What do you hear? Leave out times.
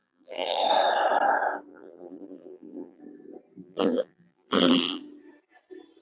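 A person coughing and clearing the throat.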